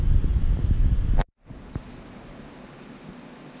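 A loud, steady rumbling noise, strongest in the low pitches, that cuts off abruptly about one and a half seconds in, leaving a much quieter steady hiss.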